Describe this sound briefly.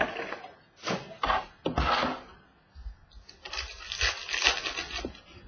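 A cardboard trading-card hobby box being opened and its foil packs handled on a table: irregular taps, scrapes and rustles.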